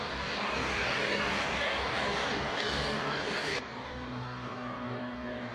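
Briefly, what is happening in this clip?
City street traffic noise: cars running along a wide road.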